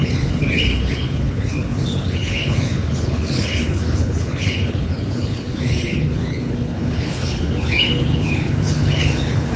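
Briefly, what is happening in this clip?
Small birds chirping: many short, high chirps repeated throughout, over a steady low rumble.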